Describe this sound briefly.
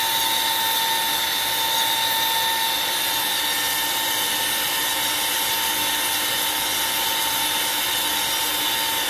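CNC router spindle running steadily with a high whine while its long bit cuts a rotating wooden blank on a rotary axis, a roughing pass that takes off chips. The cutting hiss stays even throughout.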